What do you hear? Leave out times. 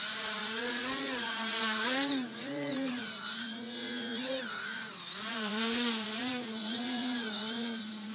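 Radio-controlled aerobatic model airplane's motor and propeller whining, its pitch rising and falling constantly as the throttle is worked to hold the plane in a nose-up prop-hang hover.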